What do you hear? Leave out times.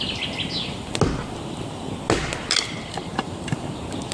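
Small axe chopping and splitting wood on a chopping block.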